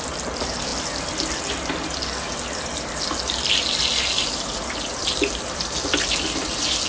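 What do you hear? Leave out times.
Water showering from a watering can's rose onto freshly laid moss in a bonsai pot and splashing into the standing water in the tray beneath, rinsing mud out of the moss.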